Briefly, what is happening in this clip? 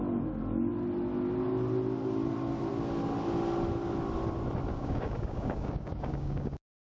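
Mercury outboard motor on a bass boat running under load during its break-in, with the trim tucked under and the jack plate all the way down.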